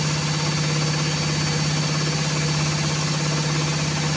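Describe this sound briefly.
Bosch front-loading washing machine running with a carpet in the drum, giving a steady low hum that does not change.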